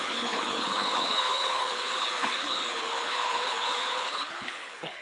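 DeWalt cordless electric chainsaw cutting through a board, its motor giving a steady whine that fades away about four and a half seconds in as the cut ends. A few sharp clicks follow just before the end.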